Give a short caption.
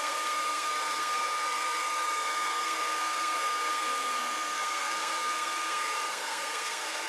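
Handheld hair dryer running steadily.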